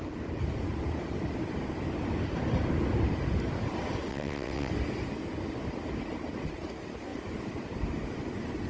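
Wind rumbling on the microphone, with sea surf beneath, unsteady and without any rhythm.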